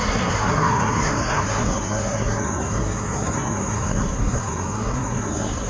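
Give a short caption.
A steady mechanical hum made of several unchanging tones, under a low rumble of wind on the microphone.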